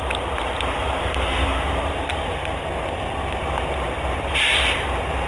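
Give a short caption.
Freight trains passing, with a Norfolk Southern diesel-locomotive consist and double-stack container cars.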